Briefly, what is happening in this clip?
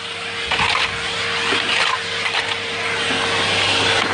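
Numatic Henry canister vacuum cleaner running with a steady motor whine, its floor tool pushed over a concrete patio with many small scrapes and clicks as it picks up grit.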